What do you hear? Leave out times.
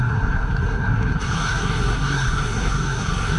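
Motorcycle engine running while riding, with wind rushing over the microphone.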